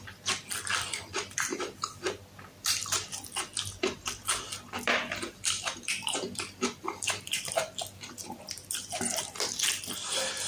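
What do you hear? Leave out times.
Close-miked eating of mutton biryani and curry by hand: a steady run of irregular wet chewing, lip smacks and biting clicks. Crisp crunches of raw cucumber slices are mixed in.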